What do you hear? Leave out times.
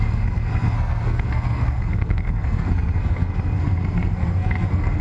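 Fiat Panda 4x4 driving on a snow-covered road: engine running at a steady pace with a deep, even drone and tyre and road noise.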